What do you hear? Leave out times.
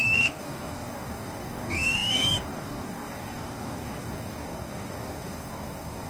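Ospreys calling.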